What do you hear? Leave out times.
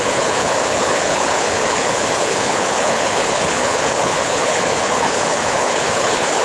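A fast mountain river rushing over boulders in white-water rapids: a steady, even wash of water noise.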